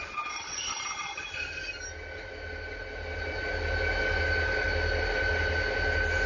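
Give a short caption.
Two coupled diesel locomotives running light and passing close by: a steady low engine rumble that grows louder as they approach, dips briefly.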